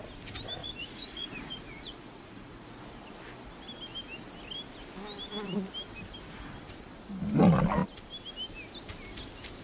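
A lioness growls: a short, low growl about five and a half seconds in, then a louder snarl about seven and a half seconds in. Small birds chirp in short bursts behind it.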